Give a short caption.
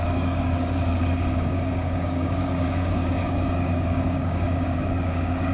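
Caterpillar RM-300 road reclaimer's heavy diesel engine running steadily as the machine works along the roadbed, a continuous low hum that holds the same pace throughout.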